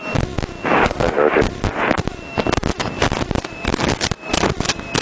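Dense, irregular crackling and clicking static on a light aircraft's headset intercom and radio feed.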